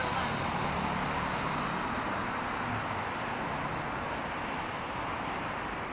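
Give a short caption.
Road traffic on a city street: vehicles passing one after another in swells.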